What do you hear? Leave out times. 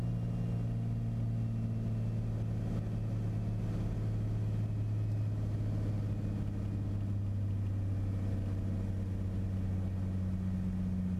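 Beechcraft Bonanza's piston engine and propeller droning steadily in the cabin on final approach.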